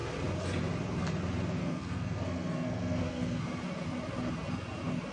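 Kenworth W900 semi truck's diesel engine idling steadily.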